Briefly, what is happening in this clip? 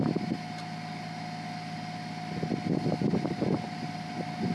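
Compact tractor running a Cochet Viper tractor-mounted hydraulic hedge trimmer: a steady engine hum and a constant whine from the machine.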